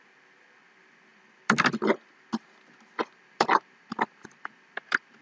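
Irregular clicking of a computer keyboard and mouse, starting about a second in after a near-quiet stretch with a faint hum. A quick cluster of clicks comes first, then single clicks roughly every half second.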